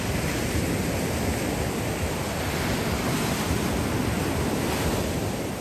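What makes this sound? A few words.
ocean waves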